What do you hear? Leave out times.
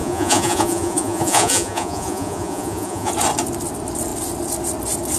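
Parts-washer pump running and solvent splashing over automatic-transmission shift solenoids in a steel tray.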